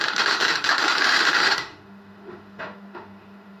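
MIG welder arc crackling and sputtering as a plug weld is laid on a classic Mini's boot-floor bracket, stopping about two seconds in. A low steady hum runs underneath, with a few faint ticks in the pause.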